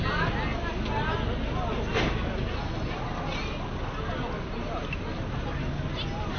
Legoland, Denmark, people
Binaural listening with Sennheiser Ambeo smart headset